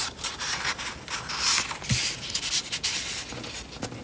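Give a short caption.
Paper rustling and sliding as a sheet of patterned paper is handled and tucked into a paper pocket: a run of soft, irregular scrapes.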